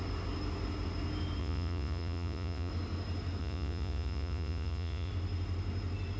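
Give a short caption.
Diesel locomotive engine throbbing steadily as it hauls a passenger train slowly out, with the coaches rolling past. The rumble eases off a little as the train draws away.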